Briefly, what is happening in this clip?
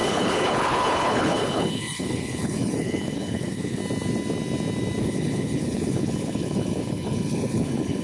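Small AVC DFTA0456B2U 12 V 1.70 A high-speed fan running with a steady high-pitched whine made of several tones.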